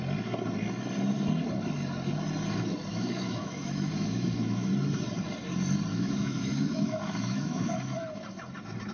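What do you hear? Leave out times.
Off-road competition 4x4's engine running loud and revving as it drives through a shallow rocky river, with water splashing from the tyres.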